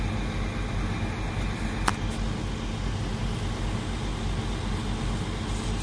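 Heavy diesel machinery engines running steadily, with one sharp metallic click about two seconds in.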